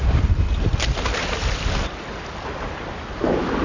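Wind buffeting the microphone over open-sea waves washing against a boat's hull, with a burst of hiss about a second in. About halfway through, the sound turns suddenly duller.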